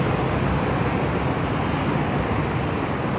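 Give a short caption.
Steady road traffic noise.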